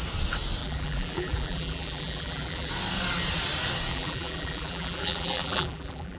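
Toy quadcopter's small motors and propellers whining high and wavering, rising in pitch about halfway through. A few clatters follow and the motors cut off suddenly about five and a half seconds in, as the drone tips over in the wind and the throttle is cut.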